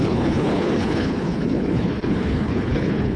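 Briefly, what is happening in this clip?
Rough surf washing up a sandy beach, with wind buffeting the microphone, a steady dense rush throughout.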